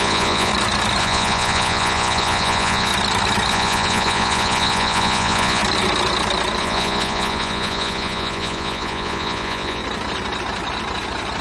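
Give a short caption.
Sinotruk HOWO 6x4 truck's diesel engine idling steadily.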